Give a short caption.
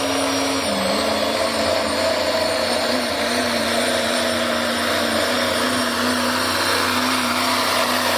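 Turbocharged diesel pickup truck pulling a sled at full throttle.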